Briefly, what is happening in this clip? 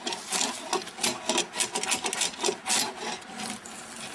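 Two-handled drawknife scraping along a round log, shaving off bark and wood in clusters of short strokes with brief pauses.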